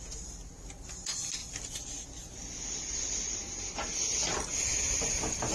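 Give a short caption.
Toy cap guns firing.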